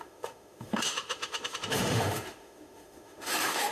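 Objects handled on a tabletop close to the microphone: a sharp knock about a second in, then scraping and rattling as a jar of mayonnaise is picked up and handled.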